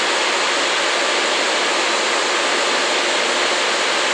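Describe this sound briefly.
Steady, even rushing noise with a few faint constant tones underneath, unchanging throughout, with no distinct clicks, horn or wheel sounds.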